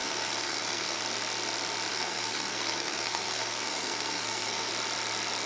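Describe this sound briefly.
Home-movie film projector running: a steady mechanical whir with a low hum and a thin steady tone above it.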